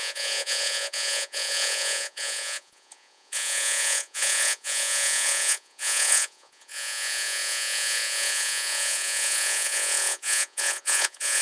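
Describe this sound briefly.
Turning gouge cutting a spinning green spalted sugar maple bowl blank on a wood lathe.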